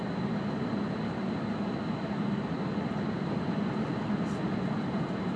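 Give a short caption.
Steady cabin noise of an E5 series Shinkansen running: an even low rumble and rush that does not rise or fall, with a faint steady high-pitched tone over it.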